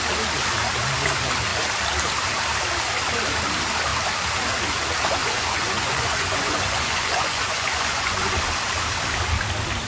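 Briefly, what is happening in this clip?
Running water flowing steadily, a small stream or trickle.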